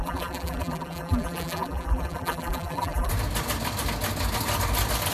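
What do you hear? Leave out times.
Benchtop electric can seamer spinning a filled beer can while the first-operation (right) seaming roller is pressed in to curl the lid onto the can.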